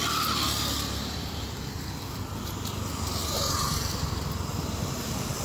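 Low, steady vehicle rumble, like nearby road traffic, that swells a little midway. Over it come faint rustles and small ticks from a nylon cast net being handled as fish are picked out of it.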